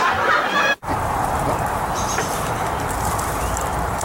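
A young man snickers and chuckles for about a second, then the sound cuts off suddenly and gives way to a steady hiss of outdoor background noise.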